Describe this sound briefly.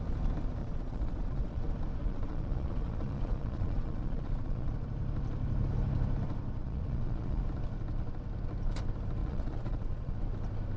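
Peterbilt 379 semi-truck driving at road speed, heard from inside the cab: a steady low engine drone over road rumble.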